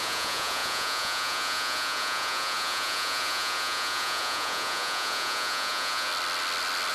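A steady, loud engine drone with a high whine, unchanging in pitch or level.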